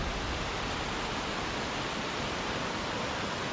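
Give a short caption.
Mountain stream rushing over rocks and small cascades, a steady loud rush of water.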